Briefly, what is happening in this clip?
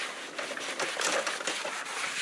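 A Scotch-Brite scouring pad scrubbing an Exmark zero-turn mower's seat with soapy water: a run of quick, irregular scratchy rubbing strokes.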